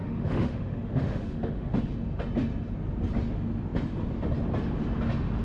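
Passenger train rolling slowly through a station approach, its wheels clacking unevenly over rail joints and points about twice a second, over a steady low hum.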